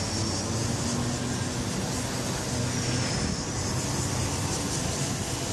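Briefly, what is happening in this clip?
Walkera V120D02S micro RC helicopter's electric motor and rotor whine running steadily in flight.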